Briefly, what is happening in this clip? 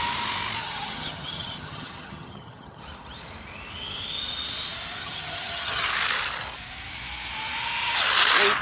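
Electric RC buggy with an 11-turn Super Modified brushed motor making a series of fast passes, its high motor whine swelling and sliding in pitch as it goes by, with tyre hiss on the wet tarmac.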